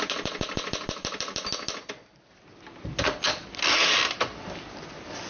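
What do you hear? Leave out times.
A 1937 Torpedo 15 portable typewriter being typed on.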